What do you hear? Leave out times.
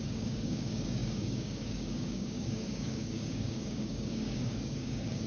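Gravity-feed paint spray gun hissing as white paint is sprayed onto a car bumper.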